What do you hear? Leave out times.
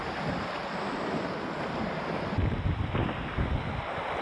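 Whitewater rapids rushing steadily around a kayak, with gusts of wind buffeting the helmet-mounted microphone in heavier low rumbles.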